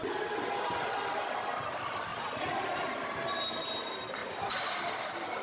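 Volleyball gym between rallies: players' voices echo through a large hall, and a ball thuds a few times on the hardwood floor. About three and a half seconds in comes a brief shrill tone, the loudest moment.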